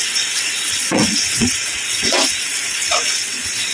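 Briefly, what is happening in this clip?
Irregular clinks and taps of kitchenware: dishes and utensils knocked together about a dozen times, some with a short ring, over a steady low hiss.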